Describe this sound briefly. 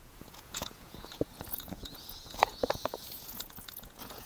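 Spoon clicking and scraping in a foil freeze-dried meal pouch as a man eats rehydrated risotto, with chewing between spoonfuls. It comes as scattered sharp clicks.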